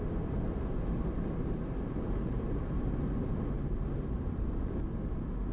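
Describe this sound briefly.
Car engine heard from inside the cabin while driven at speed, its revs climbing and falling with gear changes and lifts, over steady tyre and road noise.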